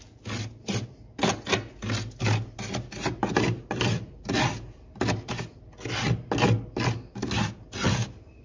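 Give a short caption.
Metal utensil scraping flaky frost off the inside of a freezer in quick, repeated strokes.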